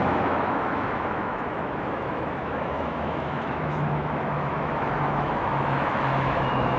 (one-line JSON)
{"title": "Queens University Belfast", "date": "2020-03-27 13:00:00", "description": "A Friday afternoon with no students circling around the campus, it has left a void in Queen’s quarter, such as being in the middle of an open dessert and seeing no signs of life for great distances.", "latitude": "54.58", "longitude": "-5.94", "altitude": "17", "timezone": "Europe/London"}